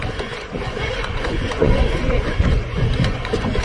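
Irregular low rumble of wind and handling noise on a body-worn camera microphone while a spinning reel is cranked to bring in a fish.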